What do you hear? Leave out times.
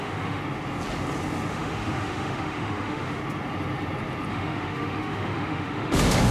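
A burning oil-well gusher gives a steady, heavy rushing noise.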